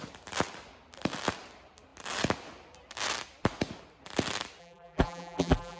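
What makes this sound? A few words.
fireworks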